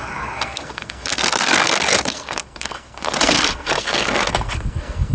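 Crinkling and tearing of the backing being peeled off a self-adhesive roofing gasket strip, in two loud bursts, with a low rumble near the end.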